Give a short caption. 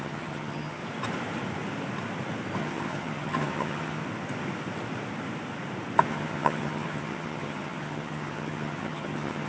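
Steady rush of a flowing river. Over it come a few light clicks of a metal spoon against a frying pan.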